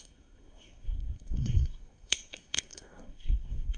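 Wet mouth sounds right on a binaural microphone's silicone ear: licking and lip smacks with many sharp wet clicks. Two low muffled rumbles come through the microphone, about a second in and near the end.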